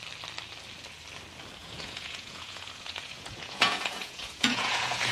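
Small pork rib pieces sizzling in hot oil in an earthenware cazuela as they brown. About three and a half seconds in, a spatula starts stirring and turning the meat, with a scrape against the pot, and the sizzling gets louder.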